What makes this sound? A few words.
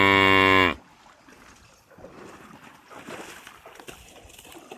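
water buffalo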